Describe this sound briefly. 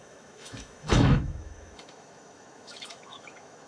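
Hyundai Starex camper van's door being shut: a soft thunk.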